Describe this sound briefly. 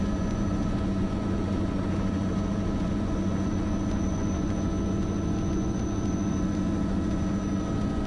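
Bell 206 JetRanger helicopter's Allison 250 turboshaft engine and rotor running steadily while hover-taxiing. It is an even drone with a thin, high turbine whine over it.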